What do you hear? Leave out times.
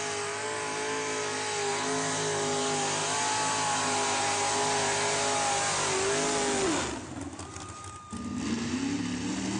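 Engines of lifted mud-run trucks on giant tires revving hard at full throttle through dirt and mud.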